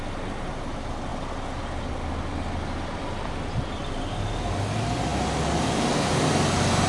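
Exhaust of a Subaru Legacy Touring Wagon 2.0R's 2.0-litre flat-four engine, heard at the twin tailpipes. It runs steadily, then grows louder from about halfway as the revs climb.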